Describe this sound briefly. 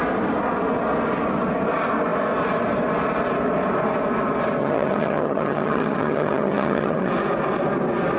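Fighter jet flying over, heard from the ground as a steady rush of jet engine noise whose tone slowly sweeps up and down as the aircraft moves.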